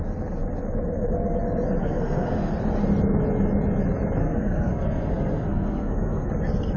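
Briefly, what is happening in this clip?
Steady low rumble of a vehicle heard from inside a car's cabin, with faint indistinct voices under it.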